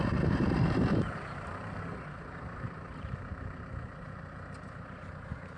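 Kubota M6040 SU tractor's four-cylinder diesel engine running while pulling a disc plough through a field. It is loud and close for a little over a second, then drops abruptly to a quieter, steady running.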